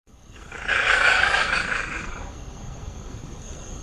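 Leopard cat calling: one drawn-out call starting about a second in and lasting about a second and a half.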